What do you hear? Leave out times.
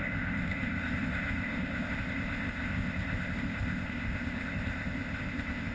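Motorcycle riding at a steady cruising speed: engine drone mixed with wind and road noise, loud and even throughout.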